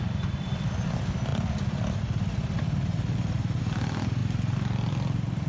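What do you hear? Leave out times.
Steady drone of motor scooter engines, heard from aboard one of a group of scooters riding together, with voices heard at times.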